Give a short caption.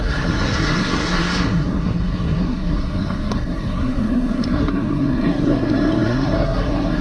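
McLaren 600LT Spyder's twin-turbo V8 driven hard on track, heard from inside the cabin.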